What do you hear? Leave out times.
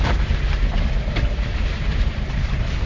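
Off-road 4x4 vehicle running with a steady low engine rumble, with a few scattered knocks and rattles over it.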